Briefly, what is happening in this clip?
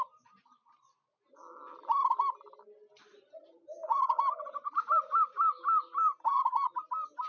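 Zebra dove (perkutut) cooing.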